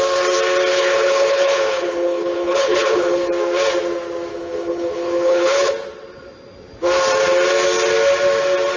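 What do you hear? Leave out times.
A 1929 Heisler steam locomotive's chime whistle sounds two long blasts, several notes at once.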